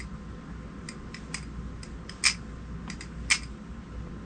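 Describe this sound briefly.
Titanium HOM Basilisk balisong (butterfly knife) being flipped.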